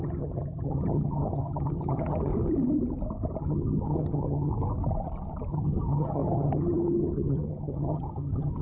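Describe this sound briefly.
Muffled underwater noise picked up by a submerged camera while snorkeling: continuous water movement with irregular swells, and nothing above a low, dull range.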